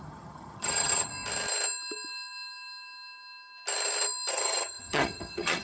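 Rotary-dial desk telephone ringing, two double rings about two seconds apart. Near the end there are a few clattering knocks as the handset is picked up.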